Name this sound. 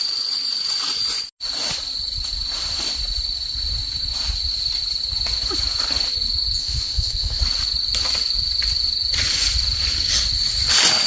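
insects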